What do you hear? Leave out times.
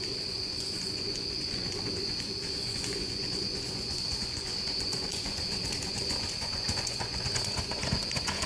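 Hoofbeats of a gaited horse ridden at a rack, a fast four-beat gait, on a dirt trail.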